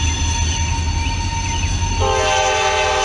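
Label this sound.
freight train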